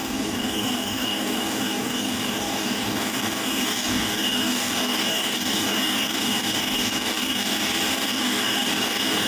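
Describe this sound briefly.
A detail gouge cutting a spinning maple blank on a wood lathe: a steady hiss of the cut over the lathe's motor hum.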